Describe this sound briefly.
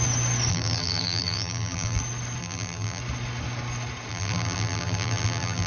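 Metal lathe running with its spindle turning a brass rod as it is faced and drilled.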